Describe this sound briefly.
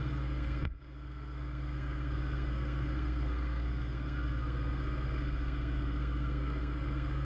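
Yak-52's nine-cylinder M-14P radial engine and propeller droning steadily, heard from inside the cockpit in flight, with wind noise over the canopy.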